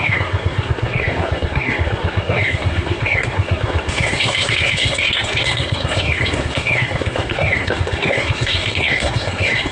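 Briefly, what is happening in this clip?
Flour batter dropped into hot oil in a wok and frying.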